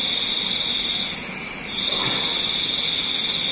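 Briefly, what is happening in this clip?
Steady high-pitched chorus of insects such as crickets, with one trill at a lower pitch running in long stretches broken by short gaps.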